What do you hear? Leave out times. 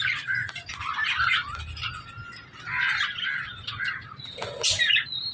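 A flock of budgerigars chirping and chattering, short scattered calls throughout.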